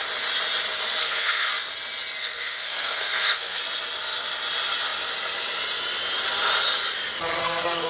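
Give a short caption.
Festool TS 55 plunge track saw running as it cuts across a maple butcher block at its full depth of about two inches.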